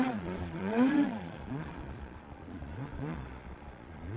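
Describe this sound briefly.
Snowmobile engine revving up and down in short bursts.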